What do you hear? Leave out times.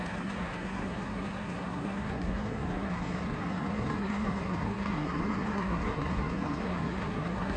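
Scania 460R tractor unit's 13-litre straight-six diesel idling steadily.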